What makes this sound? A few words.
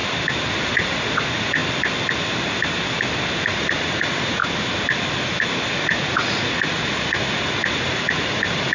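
clicks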